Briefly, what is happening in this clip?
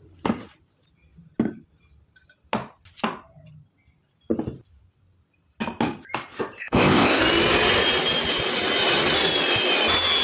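A few sharp wooden knocks as a pine block is set down and handled on a table saw's top.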